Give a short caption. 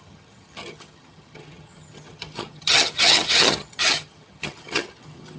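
Cordless drill run in short bursts, driving the licence-plate screws to fix a backup camera to the plate frame, with clicks and knocks of handling between.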